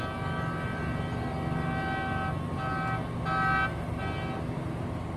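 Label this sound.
ship horn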